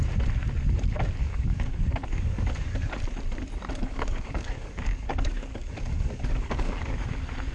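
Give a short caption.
Mountain bike riding down a rocky dirt trail: tyres rolling over loose stone, with frequent sharp knocks and rattles from the bike, over a low wind rumble on the microphone.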